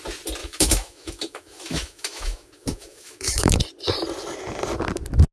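Handling noise close to the microphone: irregular rustling, clicks and light knocks, with a louder scraping rustle about three and a half seconds in as the camera is taken in hand. The sound cuts off abruptly just before the end.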